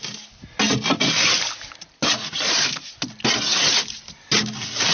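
A steel shovel digging into wet mud slurry in a trough, scraping against the container and slopping the mud in repeated strokes about one a second.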